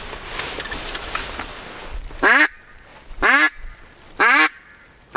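Four loud duck quacks, evenly spaced about a second apart, starting about two seconds in.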